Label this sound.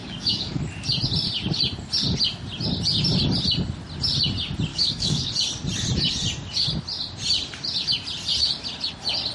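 bird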